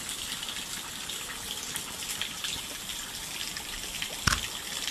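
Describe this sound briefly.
Steady sound of running and dripping water.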